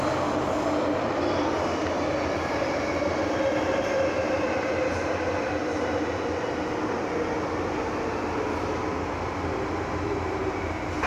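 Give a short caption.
MTR M-Train metro car running, heard from inside the passenger car: a steady rumble of wheels and running gear.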